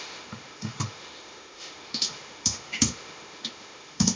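Computer keyboard and mouse clicking while code is pasted and edited: about eight faint, irregularly spaced clicks, the loudest near the end.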